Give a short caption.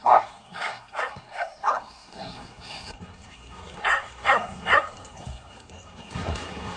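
Dogs barking in quick runs of short barks.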